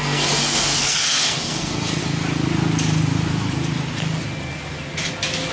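A handheld power drill runs for about a second on metal furring, then a low motor hum swells to a peak midway and fades.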